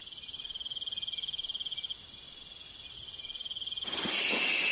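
Crickets trilling steadily at a high, even pitch. A second, slightly lower trill joins about four seconds in.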